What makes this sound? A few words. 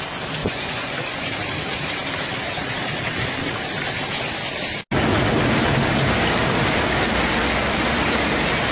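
hail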